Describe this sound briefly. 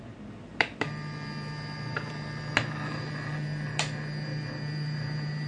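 Original Prusa 3D printer's Z-axis stepper motors running with a steady whine as the knob drives the Z carriages up toward the top stoppers, with a few brief breaks.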